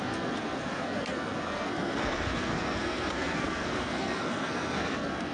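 A fast, shallow river rushing over a stony bed: a steady wash of water noise, with a few faint clicks near the start and at about one and three seconds in.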